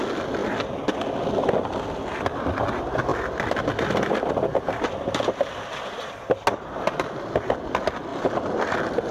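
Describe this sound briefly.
Skateboard wheels rolling over pavement, with a run of sharp clacks and knocks from the board popping and landing and the trucks hitting a ledge.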